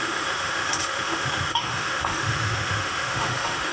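Steady machine hum, with a few light metal clicks as a new wheel hub bearing is turned on a brake rotor to line up its bolt holes.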